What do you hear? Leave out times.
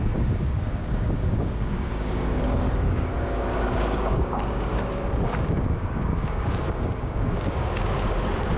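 Diesel engine of farm machinery running continuously, its note shifting now and then with the work.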